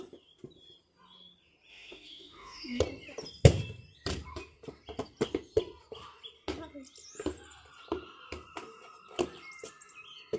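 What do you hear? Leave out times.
Irregular thuds and knocks of running footsteps and a ball on a paved lane.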